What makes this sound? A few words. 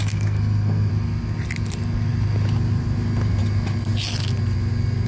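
masking tape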